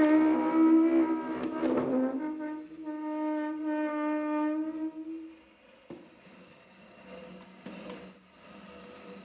Sound effects > Objects / House appliances
Date and Time: 17/05/2025 9h43 am Venue: Moreira do Lima, Ponte do Lima Sound type: Sound signal Type of microphone used: Iphone 14 omnidirectional internal microphone (Dicafone was the application used) Distance from sound sources: 50cm